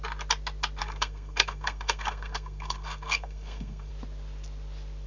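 Irregular light clicks and scratches of a small tool working at the walkman's corroded battery contact, stopping about three and a half seconds in. A faint steady low hum runs underneath.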